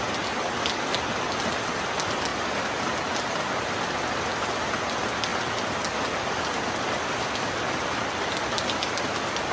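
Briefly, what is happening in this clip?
Heavy rain falling steadily: an even hiss with scattered sharper drop ticks.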